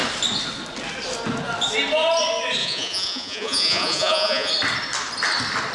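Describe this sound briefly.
A basketball being dribbled on a hardwood gym floor, with players and spectators calling out over it in a school gymnasium.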